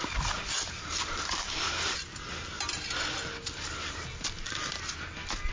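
Pointed metal blade of a hand digging spade scraping and chipping into soil around a water meter pipe, with several sharp scrapes and clinks as it works.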